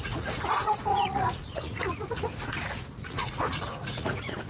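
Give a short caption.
Domestic chickens clucking in bamboo coops, with scattered knocks and rustling.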